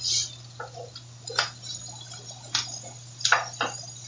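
Wooden spatula scraping and tapping against a non-stick frying pan while mushrooms and carrots are stir-fried: a handful of irregular clicks and scrapes over a low steady hum.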